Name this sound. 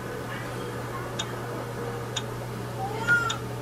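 touchscreen taps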